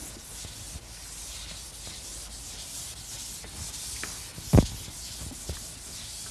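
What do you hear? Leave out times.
Chalk rubbing and scraping on a blackboard, faint and continuous.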